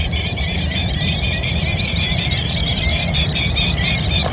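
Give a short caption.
A flock of birds calling continuously in a dense chatter of short, high, squeaky notes, over a low rumble.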